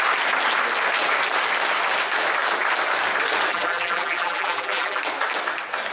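Church congregation applauding, many hands clapping together, dying away near the end.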